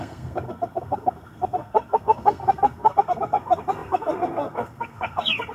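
Silkie chickens: a rapid run of low clucks through the middle, with a few high, falling peeps, two near the start and two near the end, from a young silkie separated from its mother.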